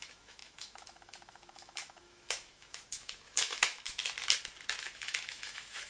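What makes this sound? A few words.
plastic bag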